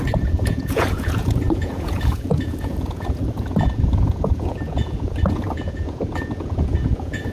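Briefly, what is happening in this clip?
Trotline gear being worked at the side of a small boat: the line and anchor chain run over a roller line puller with repeated clicks and clinks, and water splashes and drips.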